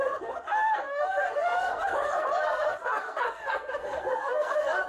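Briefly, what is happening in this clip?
A group of people laughing and chuckling without pause, many voices overlapping, starting abruptly out of silence.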